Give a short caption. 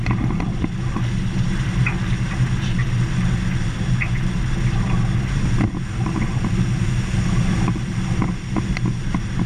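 Car driving on a rough gravel road: the engine drones steadily while the tyres crunch over stones and the body picks up frequent small clicks and knocks from the bumpy surface.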